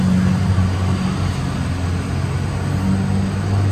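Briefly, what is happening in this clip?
Hydrogen fueling dispenser running during a fill: a steady low hum over a hiss.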